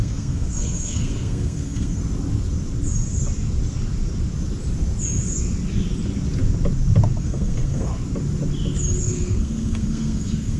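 Four short, high bird chirps a couple of seconds apart over a steady low rumble, with a few light knocks about two-thirds of the way in.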